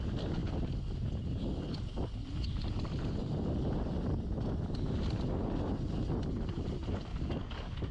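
Mountain bike descending a rough trail at speed: wind buffeting the camera microphone over steady tyre noise on dirt, with frequent clicks and rattles from the bike.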